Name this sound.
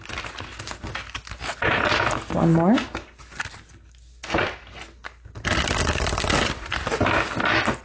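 playing cards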